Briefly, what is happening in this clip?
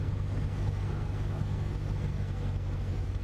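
Single-engine Piper PA28-161 Warrior's four-cylinder Lycoming engine and propeller droning steadily, heard inside the cabin on final approach.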